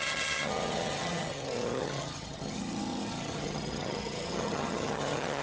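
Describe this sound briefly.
Motorcycle engine running while riding in traffic, its note rising and falling through the gears, with wind rush at speed.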